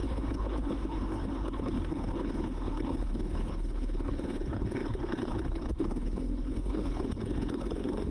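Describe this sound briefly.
Dirt bike engine running at low trail speed, its revs rising and falling as the throttle is worked.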